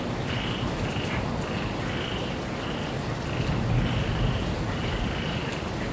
樹蛙亭, 埔里鎮桃米里 - Frog and rain
Frog chirping, Heavy rain
Zoom H2n MS+ XY
Puli Township, 桃米巷29-6號, 12 August 2015, 19:18